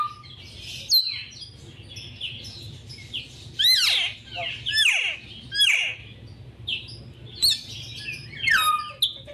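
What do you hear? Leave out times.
Caged white-necked myna (raja perling) calling.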